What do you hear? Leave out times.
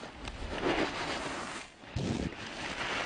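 A rice-milling machine running while rice grains pour through its hopper.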